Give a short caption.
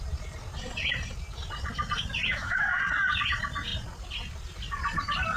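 Birds chirping and calling.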